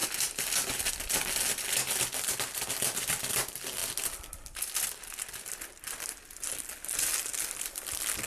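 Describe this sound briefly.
Clear plastic wrap crinkling and crackling in irregular bursts as it is pulled open by hand from a framed canvas kit.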